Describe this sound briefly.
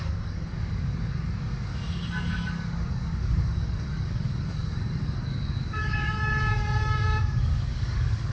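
Street traffic of motorbikes and scooters, a steady low engine rumble.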